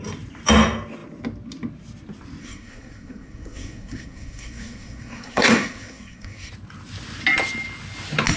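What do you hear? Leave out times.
Claw hammer striking a hand impact screwdriver to break loose the tight screws of a 125cc ATV clutch cover.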